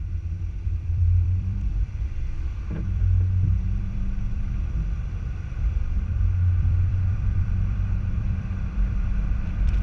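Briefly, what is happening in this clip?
A car driving, heard through a camera mounted outside on its body beside the front wheel: a steady low rumble of road and wind noise.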